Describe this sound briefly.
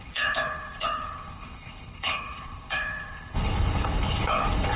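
Four light ringing clinks, in two pairs, each note dying away quickly, like a metal utensil tapping cookware.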